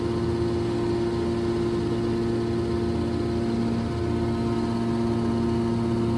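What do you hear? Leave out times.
Hydraulic power unit of a scrap metal baler running steadily: its electric motor and pumps hum with a few steady whining tones.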